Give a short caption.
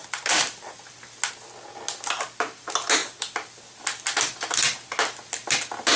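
Small screwdriver tightening the wing-mounting screws on an RC airplane: irregular sharp clicks and ticks as the driver tip works the screw heads and the hand shifts on the wing.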